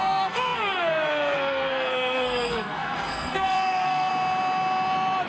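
Football TV commentator's long, drawn-out goal shout ('gooool'), held at one pitch, sliding down over about two seconds, then after a short breath held level again for about two seconds, over steady stadium crowd noise.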